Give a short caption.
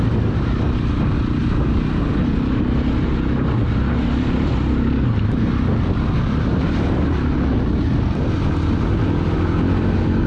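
Orange KTM enduro dirt bike's single-cylinder four-stroke engine running steadily under way.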